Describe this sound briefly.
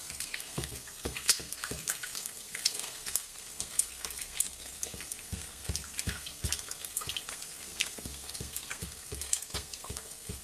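An egg frying in hot olive oil in a non-stick frying pan: the oil sizzles steadily and crackles with many sharp pops.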